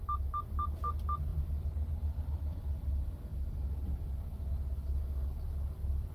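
Truck cab's seat-belt warning chime beeping rapidly, about four short beeps a second, because the driver's seat belt is unfastened; it stops about one and a half seconds in. Under it, the steady low rumble of the semi truck's diesel engine running.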